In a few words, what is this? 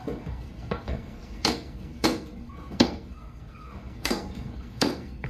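hail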